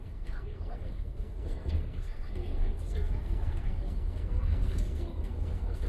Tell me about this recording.
in tram at tallinn main station balti jaam